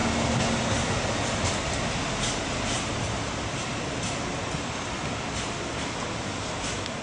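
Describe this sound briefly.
Amtrak Northeast Regional passenger train pulling out of the station. Its wheels and running gear make a steady rumbling rush.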